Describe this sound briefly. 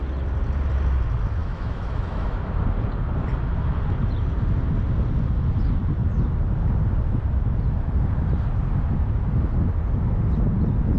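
Car driving on a road.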